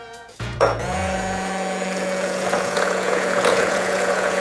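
Electric hand mixer switched on about a second in and running steadily, its beaters whirring through thick waffle batter in a glass bowl.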